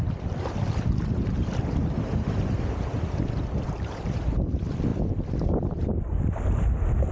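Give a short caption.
Shallow seawater sloshing and lapping around a microphone held just above the surface, with heavy low rumble of wind and water buffeting the microphone.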